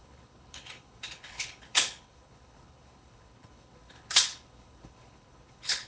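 Handling a pistol and its hard case: about six sharp mechanical clicks and clacks, scattered and uneven, the loudest about one and a half and four seconds in.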